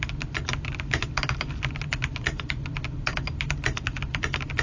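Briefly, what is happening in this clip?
Continuous typing on a stock Fancy Tech 081, a 75% gasket-mounted mechanical keyboard with linear switches and an aluminum plate: a steady, uneven stream of key clacks, a little muted, over a low steady hum.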